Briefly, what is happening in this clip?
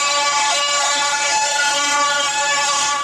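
Diesel locomotive's air horn sounding a chord of several notes.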